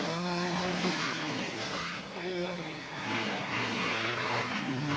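Several motocross dirt bike engines revving round the track, their pitch rising and falling as the riders work the throttle and gears.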